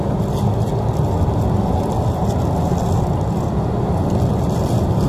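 Steady rumble of road traffic from a busy street, with no single vehicle standing out.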